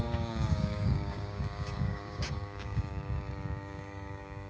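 The RCGF 26 cc two-stroke gasoline engine of a model airplane drones steadily in flight at a distance. Its pitch dips slightly about half a second in, and it fades as the plane flies farther off. Wind gusts on the microphone add a low rumble throughout.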